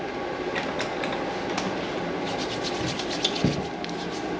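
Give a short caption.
Hands rubbing together, working in hand sanitizer, with crisp rustling and clicks.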